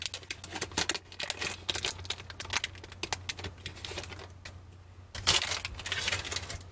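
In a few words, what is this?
card pack wrapper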